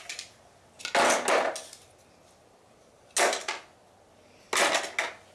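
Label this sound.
plastic shards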